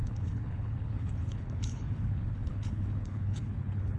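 Steady low rumble with scattered light clicks and rustles as wet weeds and bowfishing line are handled.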